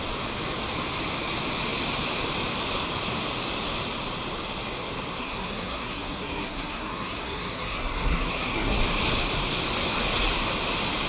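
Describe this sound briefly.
River whitewater rushing steadily through rapids, a continuous hiss of moving water, with a few louder low bumps on the microphone.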